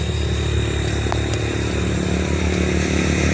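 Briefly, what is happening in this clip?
An engine running steadily and getting gradually louder, as if a motor vehicle is drawing near, under a low hum.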